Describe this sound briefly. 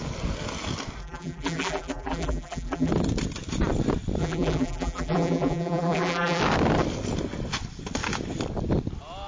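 Skateboard wheels rolling over concrete, broken by sharp clacks of the tail popping and the board slapping down as flatground flip tricks are attempted.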